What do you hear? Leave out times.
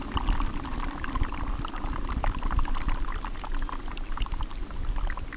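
Breaking waves heard from under the water: a steady rush of churning water, full of small crackles and pops from air bubbles.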